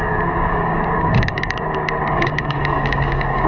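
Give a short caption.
Dragster rolling slowly, heard onboard.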